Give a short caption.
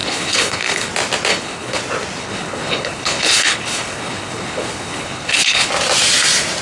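A sheet of printer paper being folded by hand into a dart paper airplane: irregular rustling and crinkling, with sharp crackles as folds are made and creased.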